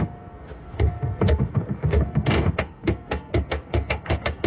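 Broken anchor windlass being tried at its deck switch: a run of sharp clicks that come faster toward the end, with short spells of steady hum. The windlass will not work: its gearbox is seized.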